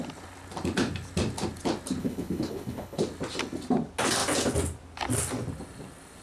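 A run of soft knocks and rustles, then two loud scuffing bursts about four and a half and five and a half seconds in, as the handheld camera is swung about.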